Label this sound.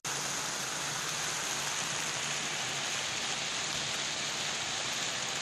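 rain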